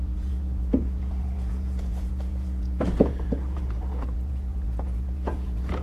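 A few light knocks and rustles as a serpentine belt is handled and fed in among the engine's pulleys, the loudest cluster about three seconds in, over a steady low electrical hum.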